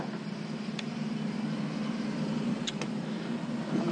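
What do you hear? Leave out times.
A steady low machinery hum, with a few sharp metallic clicks as cartridge fuses are pulled from and pushed into the disconnect's fuse clips with channel-lock pliers.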